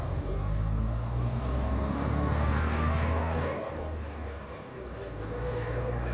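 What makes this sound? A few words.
bus engine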